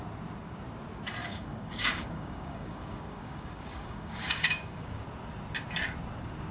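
Metal mounting bracket of an AEG PSU1000 mitre saw leg stand being slid and shifted by hand along the stand's metal rail: a series of short metallic scrapes and clicks, the loudest about four seconds in.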